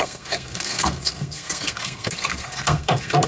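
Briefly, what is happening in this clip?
Irregular metal knocks, clunks and scrapes of a car air-conditioning compressor being worked loose from its mounting bracket and lifted out of the engine bay by hand.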